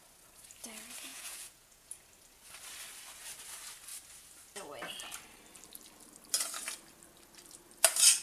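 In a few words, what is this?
spoon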